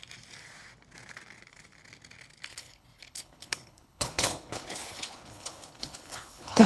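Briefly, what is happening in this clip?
Scissors snipping through two layers of thin pattern paper, a string of faint cuts along a curve.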